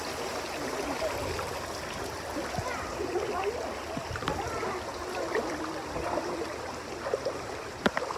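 Water swishing and flowing around people wading waist-deep through a lazy river, with faint voices of other bathers and one sharp tap near the end.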